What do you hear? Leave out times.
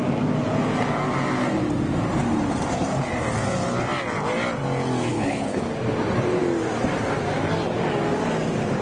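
A field of speedway super saloons racing on a dirt oval, their V8 engines running hard, the pitch rising and falling as cars lap and pass close by.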